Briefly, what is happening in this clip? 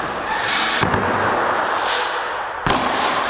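Radio-controlled monster truck tumbling and crashing on a concrete floor.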